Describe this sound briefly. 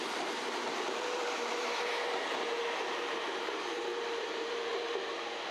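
A test train of a D51 steam locomotive, an EF65 electric locomotive and a 12-series coach running along the rails and pulling away.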